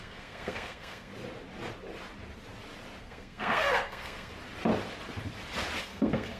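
Rubbing and rustling of clothing and a tall riding boot as it is pulled on, followed by a few short knocks of boot heels on a wooden floor.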